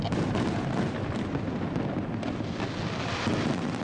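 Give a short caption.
Aerial firework shells bursting in a rapid, continuous barrage of booms and bangs.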